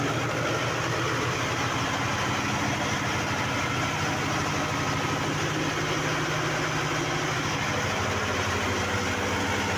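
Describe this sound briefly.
Large diesel generator set's engine running steadily at a constant speed, loud in the enclosed generator room.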